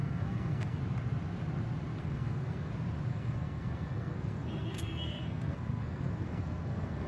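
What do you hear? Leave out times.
Steady low rumble of road traffic.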